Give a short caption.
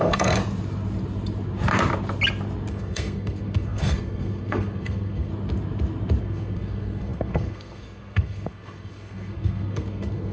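Silicone spatula spreading and smoothing mashed potato in a glass baking dish.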